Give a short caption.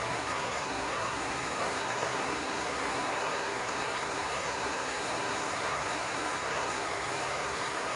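Mack concrete pump truck's diesel engine running steadily.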